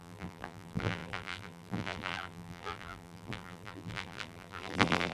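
Someone doing kickovers on a small trampoline: scattered soft thuds and short rustling knocks, then a louder noisy crash about four and a half seconds in as she runs into the trampoline's edge.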